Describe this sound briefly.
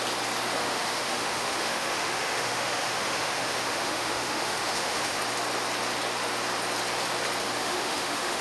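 Steady splashing and running water from aquarium filtration, with a faint low hum from the pump underneath.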